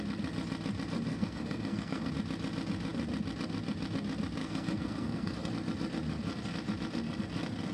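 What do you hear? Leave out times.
Supertwin Top Fuel drag bike's big V-twin engine running loud and steady at idle, without revving.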